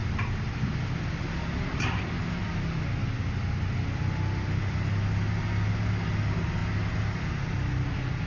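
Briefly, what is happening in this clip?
Diesel engine of a Kobelco SK200 Super crawler excavator running steadily under working load, its pitch shifting slightly as the hydraulics dig and swing.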